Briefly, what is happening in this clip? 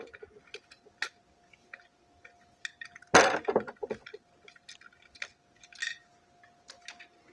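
Plastic toy train coach being handled and put back together: small clicks and taps of the body, chassis and wheels, with several louder knocks as parts snap or bump together. A faint steady hum sits underneath.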